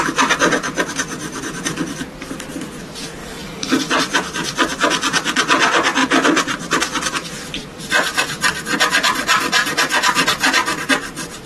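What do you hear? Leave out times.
Wooden stylus scratching the black coating off a scratch-art page in quick, short strokes.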